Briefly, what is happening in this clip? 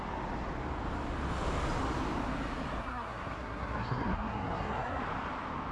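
Road traffic going past on a street.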